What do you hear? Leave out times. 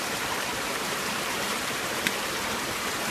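Steady rushing of floodwater from a swollen stream running across a paved path.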